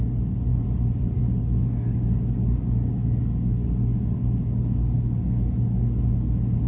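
A steady low hum, even and unchanging throughout.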